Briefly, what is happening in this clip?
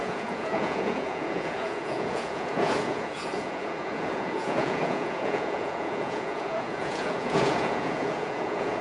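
Passenger train running on rails: a steady rumble with irregular clacks as the wheels pass over rail joints.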